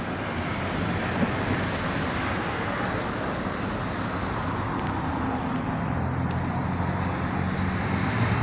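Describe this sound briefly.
Steady road traffic noise.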